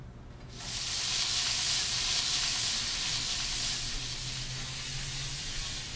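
Butter sizzling in a hot frying pan. The sizzle starts suddenly just over half a second in and then holds steady and loud.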